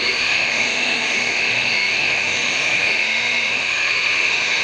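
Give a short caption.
DeWalt rotary polisher with a wool pad running at a low speed of about 600 RPM while buffing polish into car paint: a steady electric-motor whine with a low hum underneath.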